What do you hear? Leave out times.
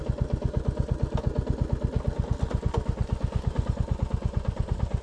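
Royal Enfield Classic 350's single-cylinder engine running with a steady, fast firing beat.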